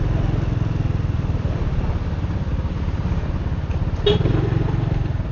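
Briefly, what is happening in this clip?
Riding a motorbike along a road: steady engine and road rumble mixed with wind on the microphone.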